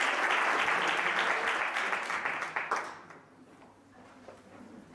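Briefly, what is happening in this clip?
Audience applause.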